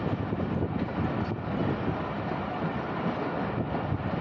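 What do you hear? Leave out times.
Passenger train running along the track, heard from the open doorway of a moving coach: a steady loud rumble of wheels on rails and rushing air, with a few faint clacks from the track.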